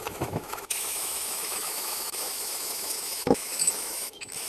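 A brush scrubs foamy cleaner on an alternator stator, then a steady spray jet hisses as it cleans the alternator's end plate. A single sharp knock comes about three and a half seconds in.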